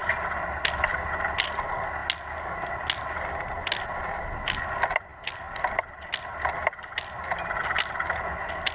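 Hiking pole tips striking asphalt in sharp clicks, roughly one or two a second, over the steady rolling rumble of a manual wheelchair's wheels on the pavement, heard from a camera fixed to the chair.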